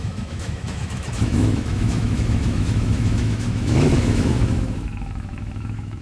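Vehicle engine revving, building about one and a half seconds in, loudest around four seconds, then fading away.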